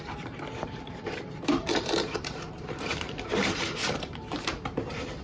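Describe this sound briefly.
Small cardboard box being opened and handled by hand: cardboard rubbing and sliding, with a few sharp scrapes and taps.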